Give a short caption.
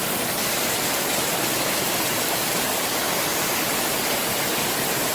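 Water of a small rocky mountain stream rushing steadily over and between boulders, a continuous even noise.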